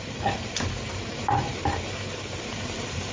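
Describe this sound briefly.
Stone pestle knocking and grinding in a stone mortar (ulekan and cobek) as chilies, shallots and tomato are crushed into sambal: irregular sharp knocks over a steady hiss.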